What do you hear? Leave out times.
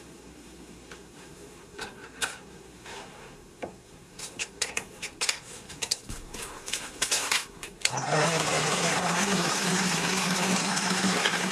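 Metal lathe running with a steady mechanical hum while turning a round steel bar.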